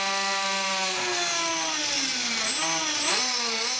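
Small RC helicopter's electric motor, driven by the new build's speed controller, running with a smooth whine. Its pitch drifts up and down with the throttle and dips and rises again near the end. It runs with no issue, a sign that the speed controller works and the fault lies in the build's own motor.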